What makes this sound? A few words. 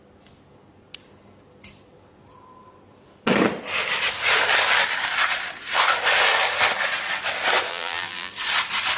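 tissue paper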